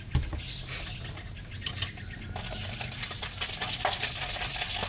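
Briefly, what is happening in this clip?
Orange plastic spoon stirring fast in a thin plastic cup, ticking and scraping against its sides as it mixes powdered drink flavouring into syrup so it dissolves.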